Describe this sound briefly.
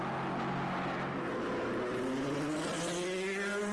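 Le Mans prototype race car under hard acceleration.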